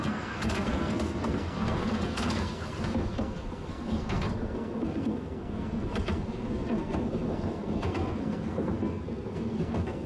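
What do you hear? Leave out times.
Miniature railway train running along the track, heard from an open passenger carriage: a steady rumble of wheels on rail with irregular clicks and clacks from the wheels.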